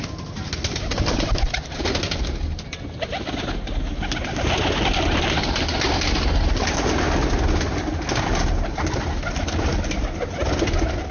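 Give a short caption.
Domestic pigeons cooing in a loft, with wings flapping and clattering as birds take off and land.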